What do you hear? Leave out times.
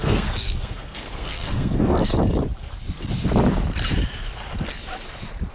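Wind buffeting the microphone in uneven gusts, with water slapping against a plastic fishing kayak's hull and a few sharp clicks.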